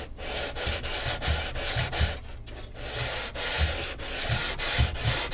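Hand sanding block with about 240-grit sandpaper worked back and forth along a hardwood wing spar, about two strokes a second.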